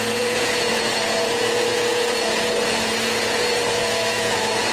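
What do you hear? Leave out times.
Bissell PowerForce Helix 1700 bagless upright vacuum with its 8-amp motor running steadily, giving an even whine over the rush of airflow as it is pushed back and forth across the floor.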